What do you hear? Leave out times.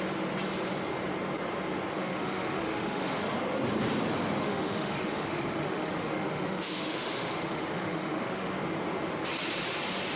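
Forging-line machinery running with a loud, steady hum.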